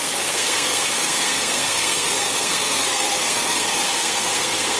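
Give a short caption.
Sawmill band saw cutting lengthwise through a thick timber block: a steady hiss of the blade in the wood over the running machine, unchanging throughout.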